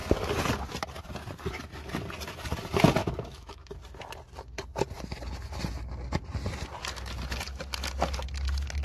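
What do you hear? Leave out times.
A cardboard mailer being torn open by hand, with irregular rips and crinkling of the packaging.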